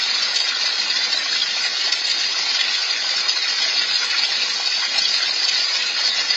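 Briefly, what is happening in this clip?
Small garden pond fountain splashing steadily into the water: a faint, even wash of running water.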